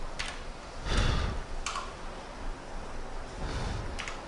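About five sharp, scattered clicks from a computer mouse and keyboard as a command is copied, pasted and entered, with a duller knock and rustle about a second in.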